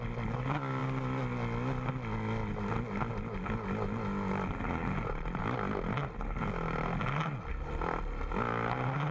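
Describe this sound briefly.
A motor vehicle's engine running continuously, its pitch rising and falling as it revs up and eases off.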